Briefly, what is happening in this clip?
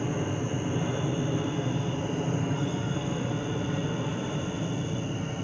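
Airplane flying over.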